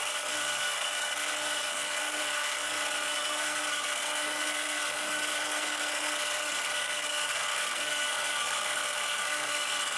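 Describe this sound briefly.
Small electric motor of a spin-art toy whirring steadily as it spins the paint platter on its slow setting: an even whine with a low hum, unchanging throughout.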